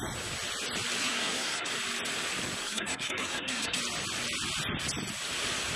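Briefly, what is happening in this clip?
Wind buffeting the microphone over choppy lake water, with waves slapping and splashing around a capsized small sailing dinghy.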